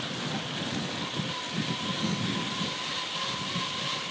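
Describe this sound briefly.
Wind rushing and buffeting on the microphone of a phone carried by a cyclist descending fast on a road bike, with a faint steady whine underneath.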